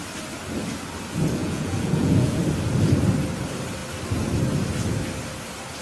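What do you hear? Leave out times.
Steady heavy rain with several low rolls of distant thunder rumbling through it.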